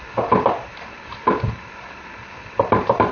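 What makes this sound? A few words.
box grater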